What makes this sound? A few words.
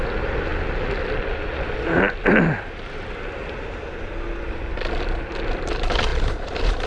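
scooter riding noise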